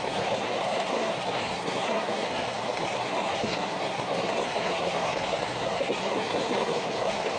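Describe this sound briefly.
Small stream flowing over rocks: a steady, even rush and burble of running water.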